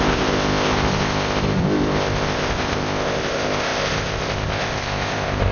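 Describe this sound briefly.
FPV quadcopter's motors whining, their pitch sliding down and up as the throttle changes, over loud wind rush on the onboard camera's microphone.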